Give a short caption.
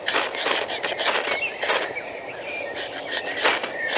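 Sharpened spine of a D2-steel bushcraft knife (Jars Irbis) scraped hard down a ferrocerium rod in a run of short rasping strokes, throwing sparks into a nest of fatwood shavings to light it.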